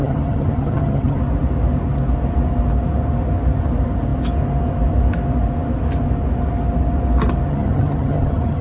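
Scattered light metallic clicks from steel engine parts being handled as the piston and wrist pin are slipped onto the connecting rod, the loudest about seven and a half seconds in, over a steady background hum.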